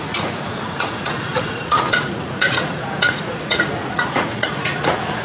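Metal spatula clanking and scraping against a wok during stir-frying: sharp, irregular clanks several times a second, some with a short metallic ring, over steady market background noise.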